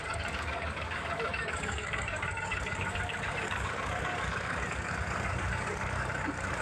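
Farm tractor's diesel engine idling steadily, with a low, even engine note and no changes in speed.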